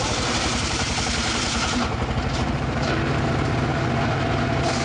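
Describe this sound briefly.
Engine of a mobile circular sawmill running steadily while the circular saw blade rips lengthwise through a weru log, with a hissing cutting noise over the engine.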